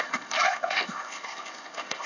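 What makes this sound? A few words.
animal whimper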